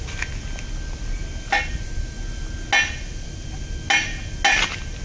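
Steel rectangular tubing knocking against a welded steel frame: four sharp metallic clanks with a short ring, the last two close together.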